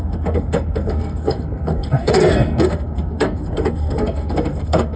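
Sheet-metal cover of an outdoor electric meter and main-breaker enclosure being handled and worked loose by gloved hands: scattered small clicks, taps and scrapes, with a louder knock a little before the middle, over a steady low rumble.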